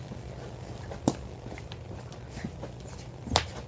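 Soft thumps of bare feet on a carpeted floor as a person gets up and steps into place: two clear thumps a couple of seconds apart, with a few fainter taps between them.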